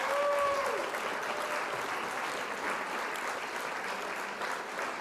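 Crowd applauding, with a whoop or two of cheering in the first second; the clapping slowly gets quieter.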